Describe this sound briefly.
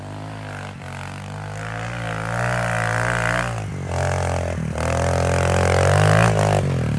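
Kawasaki KLX pit bike's single-cylinder four-stroke engine revving hard as the bike slides through snow.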